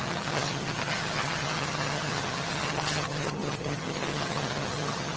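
Hitachi hydraulic excavator working, its diesel engine running steadily as the bucket tears into a house wall, with wind noise on the microphone.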